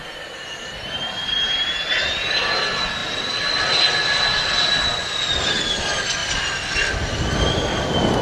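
Mitsubishi F-2 fighter's single F110 turbofan on final approach with the gear down. A high whine wavers down, up and down again in pitch over a rumble, growing louder as the jet closes in low over the runway.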